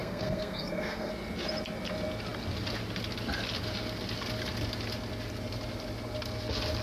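Light pattering and scratching inside a cricket box, as crickets and egg-carton cardboard are moved about by hand. There is a sharp knock about one and a half seconds in and another near the end, over a steady low hum.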